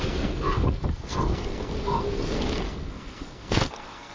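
Wind buffeting the microphone and tyres rumbling on dirt as a 16-inch mini mountain bike runs fast downhill, with a single sharp knock near the end.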